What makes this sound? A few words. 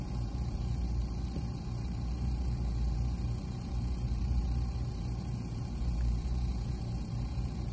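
hum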